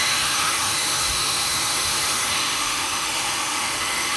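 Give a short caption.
Compact Sejoy hair dryer running steadily, a rush of blown air with a thin motor whine, drying a beard.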